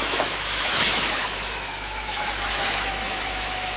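Air hissing out of a slashed inflatable boat: a steady rush that swells a few times, with a thin whistle that slowly falls in pitch.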